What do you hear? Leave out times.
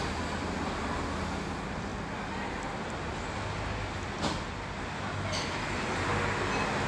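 Steady road traffic noise from passing vehicles.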